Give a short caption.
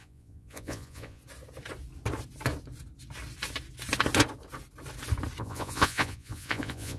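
Plastic model-kit sprues and small parts being handled.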